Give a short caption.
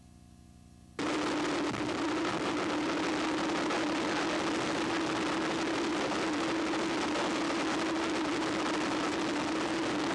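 Wind tunnel running.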